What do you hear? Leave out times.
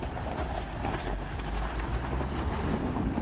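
Pickup truck driving through deep puddles, its engine running under loud splashing and spraying water.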